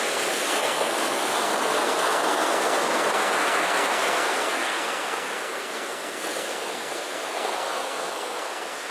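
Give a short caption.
Ocean surf breaking on a sandy beach.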